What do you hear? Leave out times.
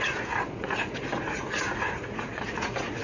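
A metal spoon stirring thick flour batter in a stainless steel bowl, with irregular scraping and clinking against the bowl.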